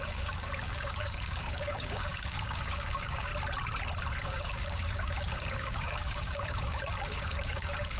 The Ry de Beaurieux is a small stream flowing behind the houses. Access to this river is difficult.